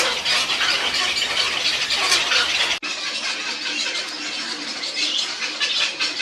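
A nesting colony of cattle egrets calling all at once: a dense, busy chorus of harsh squawks and croaks from many birds. The sound drops out for an instant a little over halfway through, then the same calling carries on.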